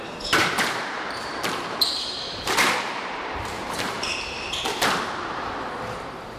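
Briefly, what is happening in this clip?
Squash rally in a reverberant hall.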